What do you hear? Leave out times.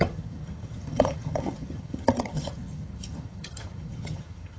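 An arrow shot from a bow.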